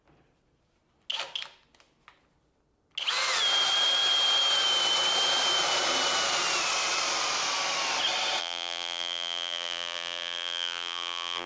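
Flex brushless hammer drill boring into wood with a large bit under heavy load, running continuously for about eight seconds after a few short clicks. Its high motor whine sags slowly as the bit bites in, picks back up about two-thirds of the way through, sags again, and then cuts off sharply.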